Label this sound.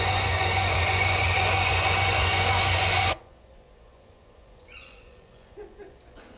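film soundtrack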